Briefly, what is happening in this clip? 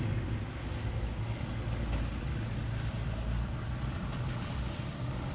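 Boat engine running with a steady low drone, with wind noise on the microphone.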